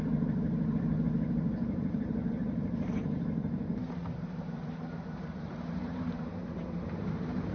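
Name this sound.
car engine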